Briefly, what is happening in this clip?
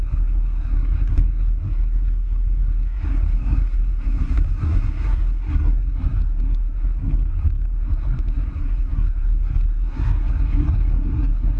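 Wind buffeting the microphone of a wing-mounted camera on a hang glider in flight: a steady, dense low rumble with a faint low hum underneath.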